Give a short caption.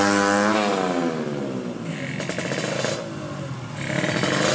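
Tuned 115cc moped engine with a standard carburettor and CDI, running through a racing exhaust and being revved in repeated blips that rise and fall.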